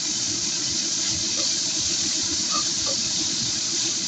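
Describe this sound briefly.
Steady sizzling of fava beans and chopped preserved greens frying in a nonstick pan, with a steady hum underneath.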